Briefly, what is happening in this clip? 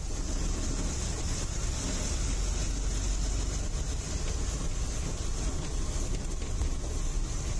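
Sleeper coach bus on the move, heard from inside the driver's cabin: a loud, steady drone of engine and tyre rumble.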